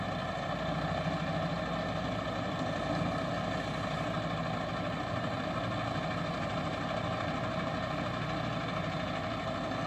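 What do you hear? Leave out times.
Diesel engine of a MAN EfficientLine 2 tractor unit running steadily as the articulated truck reverses slowly onto a loading dock.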